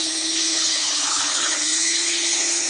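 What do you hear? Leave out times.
Electric needle (poker) concrete vibrator running continuously, its motor giving a steady whine whose pitch shifts slightly now and then as the vibrating needle is worked through fresh concrete to compact it.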